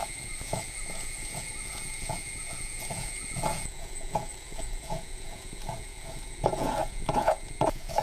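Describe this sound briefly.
Grated coconut frying in a metal kadai, stirred and scraped around the pan with a spatula in repeated strokes, with light sizzling.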